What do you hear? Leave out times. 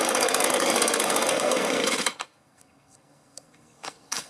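Echo two-stroke leaf blower engine running steadily.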